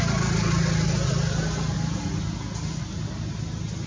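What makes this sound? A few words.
vehicle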